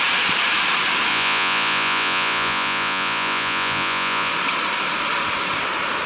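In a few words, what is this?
river rapids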